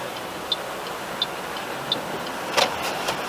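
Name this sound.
turn signal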